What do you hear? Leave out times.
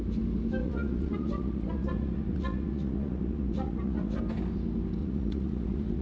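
Ducati Panigale V4 Speciale's V4 engine heard from the rider's seat, running steadily at low revs as the bike rolls slowly.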